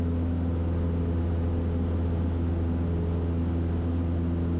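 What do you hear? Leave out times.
Cessna 152's four-cylinder Lycoming engine and propeller running at a steady, loud drone in the cockpit.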